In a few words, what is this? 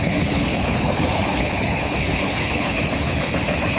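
freight train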